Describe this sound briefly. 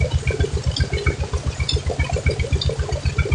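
Tubewell water gushing from a pipe outlet and splashing onto a rope-strung charpai and a man sitting in the stream. A fast, even low pulse runs underneath.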